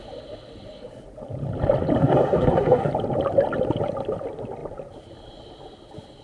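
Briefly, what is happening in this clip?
A diver breathing through a scuba regulator underwater.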